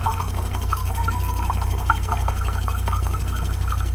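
A drink being poured from a bottle into a mug: a faint wavering trickle with small ticks, over a steady low hum.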